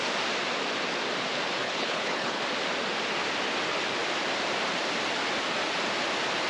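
Rushing mountain brook in spate, swollen with snowmelt and rain, making a steady, even roar of fast, high water.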